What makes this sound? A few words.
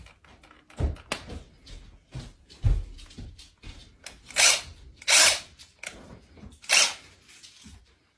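drill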